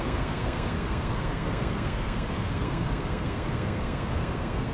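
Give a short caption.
Iguazú Falls: the steady, loud rush of the falling water and the white-water rapids below.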